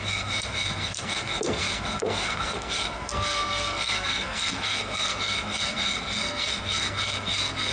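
Wooden rolling pin rolling out paratha dough on a plate: quick, even back-and-forth rubbing strokes, about three a second, with a few sharp knocks around a second in.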